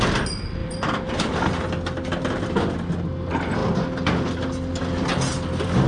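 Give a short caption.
An engine running steadily.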